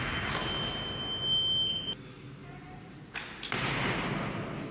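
A loaded barbell with Eleiko bumper plates lands on the wooden lifting platform with a heavy thud at the very start. A steady high beep sounds for about two seconds over echoing hall noise. Near the end there is another sharp thud as a lifter catches a clean in a deep squat, the bar and his feet hitting the platform.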